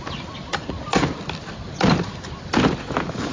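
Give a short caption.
A cleaver chopping into the husk of a green coconut.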